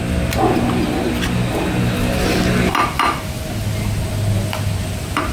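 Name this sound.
hammer, cordless drill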